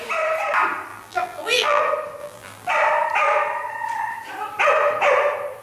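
Poodle barking and yipping excitedly in about four high-pitched bouts with short gaps between them.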